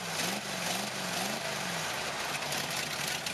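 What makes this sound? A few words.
truck engine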